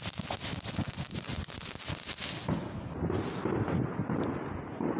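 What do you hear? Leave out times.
Ground firework on the road crackling densely with a hiss.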